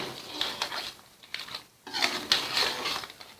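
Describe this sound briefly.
Metal ladle scraping and clinking against an aluminium pot as a thick crab curry is stirred, in about five bouts with short pauses between them.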